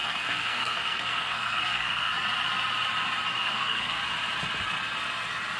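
Model freight train rolling along the track: a steady whir and clatter of small wheels on the rails, louder near the end as the double-stack container cars pass close by.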